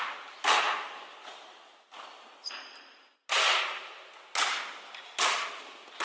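Basketball dribbled on a wooden gym floor: a sharp bounce about once a second, each ringing on in the echoing hall. A brief shoe squeak on the floor about two and a half seconds in.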